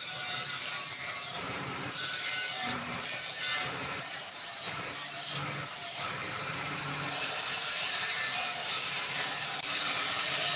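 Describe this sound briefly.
Handheld electric angle grinder cutting through sheet metal: a loud, harsh grinding hiss over the steady hum of the motor, broken by many short dips as the disc eases off and bites again.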